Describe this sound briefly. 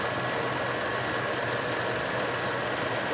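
The 1996 Buick Roadmaster's 5.7-litre LT1 V8 idling steadily, heard close up with the hood open.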